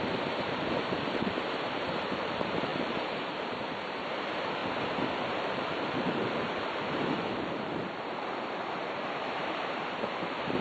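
Surf breaking and washing up a flat sandy beach, a steady, even wash of waves.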